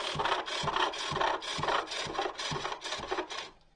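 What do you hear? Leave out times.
Turning tool cutting a spinning jacaranda blank on a spring pole lathe: a rasping, scraping cut that pulses in a steady rhythm as the work spins back and forth with each treadle stroke.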